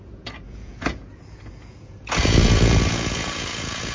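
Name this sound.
impact wrench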